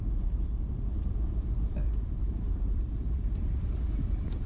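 Steady low rumble of riding in an open vehicle along a road, with wind buffeting the microphone and a few faint light knocks.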